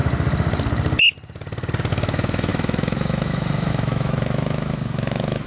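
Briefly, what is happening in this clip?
Classic trials motorcycle engine running and being revved up and down as the bike climbs a wooded section.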